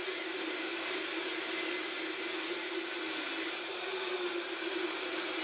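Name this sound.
blender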